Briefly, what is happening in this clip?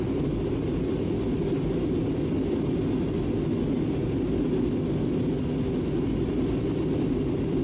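Steady, unchanging low drone inside the passenger cabin of an Airbus A320neo airliner: engine and airflow noise.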